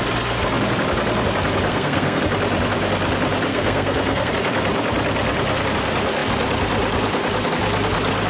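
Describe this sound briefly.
Pezzolato wood chipper, driven by a John Deere tractor, chewing through a log and conifer branches fed in by a crane grab: a dense, rapid crackle of splintering wood over the steady hum of the engine.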